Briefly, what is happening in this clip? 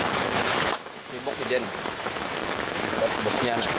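Steady hiss of water, rain or a stream, with faint voices in the background.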